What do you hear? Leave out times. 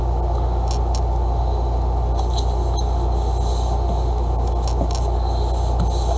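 Steady low background hum under faint scratching and rubbing of paper being handled and glued down.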